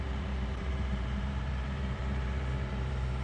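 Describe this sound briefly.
Diesel engine of heavy earth-moving equipment running steadily under work.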